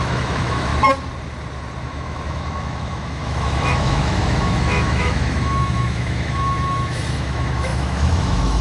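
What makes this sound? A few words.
fire truck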